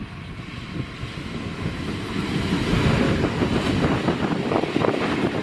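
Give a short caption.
Munich S-Bahn class 423 electric multiple unit running into a station: wheels rumbling on the rails while the electric drive whines.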